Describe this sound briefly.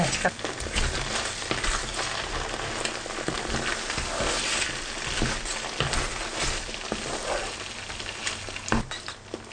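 Hot onion-tomato tadka sizzling and frying in a frying pan as cooked saag (mustard greens) is spooned in and stirred with a wooden spatula. Scattered scrapes and knocks of the spatula and spoon against the pan sound over the steady sizzle.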